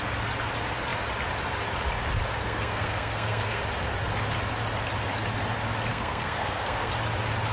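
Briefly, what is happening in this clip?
Steady rain falling at night, a dense hiss with scattered drop ticks over a low steady hum.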